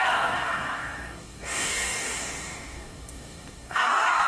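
A woman's slow grounding breaths. A breath out through the mouth fades over the first second and a half, then a softer breath in through the nose comes about two seconds in. Another breath out through the mouth starts about four seconds in.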